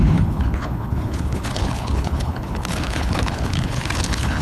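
Footsteps crunching up to a wood campfire, with scattered crackles and pops from the fire. A low thump about a third of half a second in is the loudest sound.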